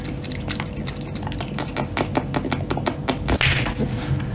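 Cat lapping water from a glass, a steady run of small wet clicks about four to five a second. About three seconds in there is one sharp clink against the glass with a brief high ring.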